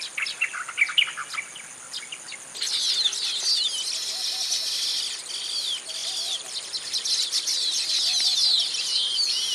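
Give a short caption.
Baya weavers chirping.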